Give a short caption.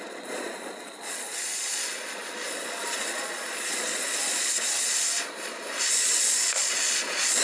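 Hydrogen gas, made from caustic soda and aluminium foil, hissing out of a syringe needle as a burning jet flame.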